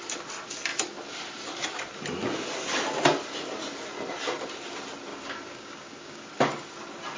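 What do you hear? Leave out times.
Thin plastic diffuser sheets of an LCD TV backlight being handled and lifted off.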